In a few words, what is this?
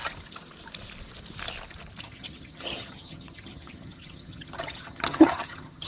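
water pouring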